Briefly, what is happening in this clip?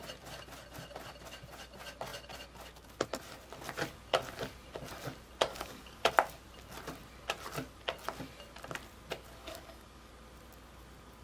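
Wire whisk mixing flour into egg yolk batter in a glass bowl, a fast run of scrapes and ticks played back at triple speed.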